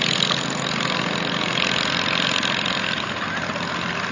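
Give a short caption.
Small antique tractor engines running steadily at low speed as tractors are driven.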